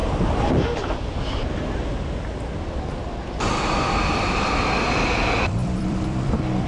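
Loud city street sound: traffic noise with a heavy low rumble. It changes abruptly about three and a half and five and a half seconds in, with a steady high tone in the middle stretch and a low hum near the end.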